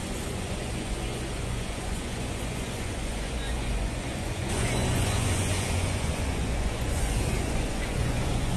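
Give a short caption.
Street traffic noise: a steady low rumble of road vehicles with passers-by's voices.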